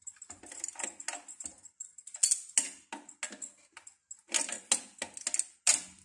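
Irregular metallic clicks and clinks of a hand tool on the lock nut of an industrial sewing machine's motor-mount bracket, as the nut is tightened to lock the motor once the drive-belt tension has been set.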